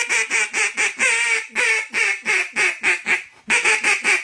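Duck call blown in a comeback call, imitating a hen mallard: a fast, loud run of quacks, about five a second, with a short break about three and a half seconds in before the next run.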